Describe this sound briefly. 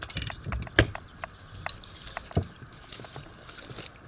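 A hooked asp being landed and handled: irregular clicks and knocks of fish and tackle.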